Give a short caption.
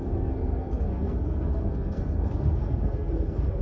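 Scania K280UD double-decker bus's five-cylinder diesel and drivetrain running under way, heard from the lower deck as a steady low rumble with engine tones that rise and fall with speed.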